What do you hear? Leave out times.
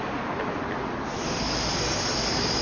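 Daewoo Royal City city bus pulling away from a stop.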